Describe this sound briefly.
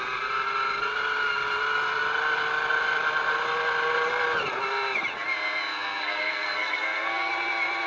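Small electric motor and gearing of a radio-controlled toy Linde forklift running with a steady whine.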